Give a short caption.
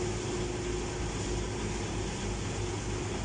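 A ferry's engine running steadily with a low hum, over the rush of water churning in its wake and wind buffeting the microphone.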